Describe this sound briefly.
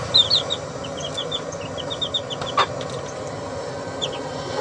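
Chicks peeping: short, high, downward chirps in quick runs of two to four.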